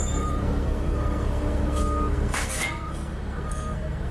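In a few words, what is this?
reversing alarm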